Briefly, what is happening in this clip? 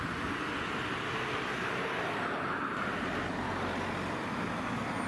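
Fire engines and other emergency vehicles driving past in street traffic, their diesel engines running with tyre and road noise.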